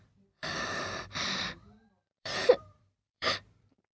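A person breathing: a run of short, breathy sighs or gasps, four in all, with silence between them.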